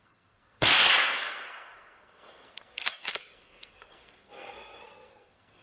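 A single .22 LR rifle shot from an FN Browning Trombone pump-action, about half a second in, with a long fading echo. A couple of seconds later come two quick metallic clacks from the pump slide being worked back and forward to cycle the action.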